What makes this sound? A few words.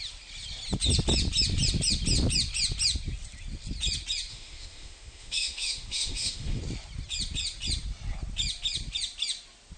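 bird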